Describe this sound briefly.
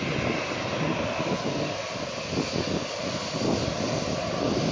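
Jet engines of a four-engine Edelweiss Air Airbus A340 airliner running as it taxis. A steady rumble with a higher whine above it, swelling and easing in loudness.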